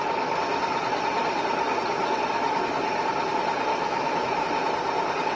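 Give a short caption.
Milling machine running steadily with a drill chuck in its spindle, giving an even mechanical drone with a steady whine on top.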